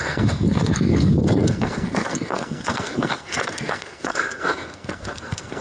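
Running footsteps on a paved path, with the runner's heavy breathing and a louder low rumble on the microphone between about a half and one and a half seconds in.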